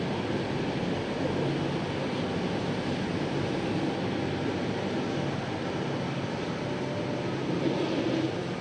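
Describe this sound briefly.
Tatra T6A5 tram running along the track: a steady rumble of wheels on rails with motor hum.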